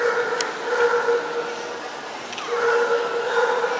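A dog howling in two long, steady notes, the second starting about two and a half seconds in.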